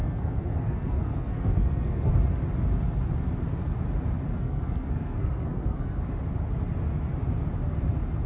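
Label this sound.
car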